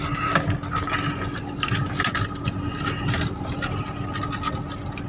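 Low steady hum inside a parked car's cabin, with faint handling noises, a small tick about half a second in and one sharp click a little before the middle.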